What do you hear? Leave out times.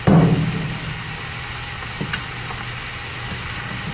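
Pot of chicken soup at a rolling boil, a steady bubbling hiss. A few sharp clinks and knocks cut through it.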